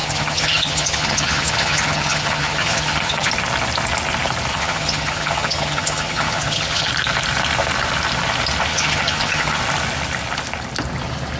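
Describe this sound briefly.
Marinated pork rib pieces frying in hot oil in a frying pan.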